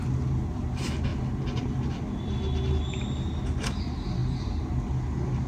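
Low steady hum with three faint clicks, the first the sharpest.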